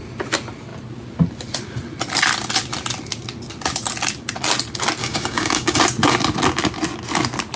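Crinkling and tearing of a 2020 Prizm football hobby pack's wrapper being ripped open by hand: an irregular run of crackles that starts about one and a half seconds in and is loudest about two-thirds through.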